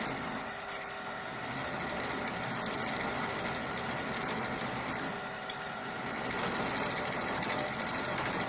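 Drill press running steadily, its 2.5 mm bit cutting into a steel edge filter in the fuel inlet of a Denso common-rail diesel injector.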